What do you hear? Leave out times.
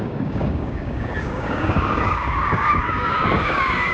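Car tires squealing in long, wavering screeches as cars do stunts, over a low rumble of engines.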